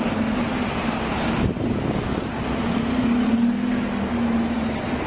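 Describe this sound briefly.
Diesel buses passing close at the kerbside: a double-decker moving off and a single-deck bus drawing up, its engine humming and wavering in pitch as it nears, over general street traffic noise.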